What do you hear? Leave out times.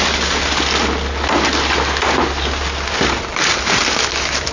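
Dry stalks and leaf litter crackling and snapping in thick undergrowth as plants are pushed through and pulled at. There are about seven sharp cracks at irregular intervals over a continuous rustle.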